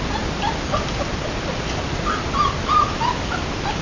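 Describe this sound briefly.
Young puppies whimpering faintly.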